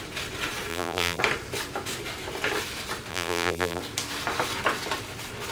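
Blue cardstock being folded and pressed by hand along its scored diagonal creases: soft rustling with scattered small crackles and taps of the stiff paper.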